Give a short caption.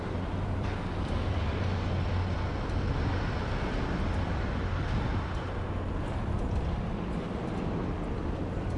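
City street traffic with wind rushing over the microphone of a camera riding along on a moving bicycle: a steady, unbroken noise with a strong low rumble.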